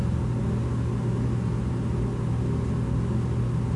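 Steady low hum with a faint, even hiss behind it, unchanging throughout: background noise with no distinct events.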